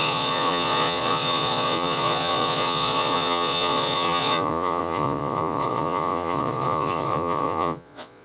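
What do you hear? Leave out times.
Homemade stepper-motor record player running at 45 rpm: the stepper motor and its 3D-printed reduction gears make a steady whine and grinding, over a faint hiss of the record playing through the needle.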